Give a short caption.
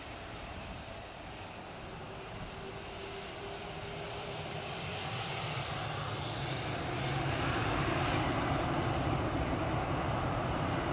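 Condor Boeing 757-300's jet engines spooling up to takeoff thrust, building from a rising whine into a loud steady roar as the airliner accelerates down the wet runway.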